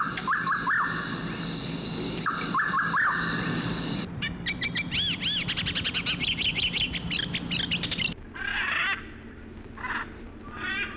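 Amazon rainforest animal sounds, mainly birds calling over a steady high tone. Quick clusters of three or four falling whistles come first, then a fast run of repeated arching notes, then an abrupt change about eight and a half seconds in to other scattered chirps.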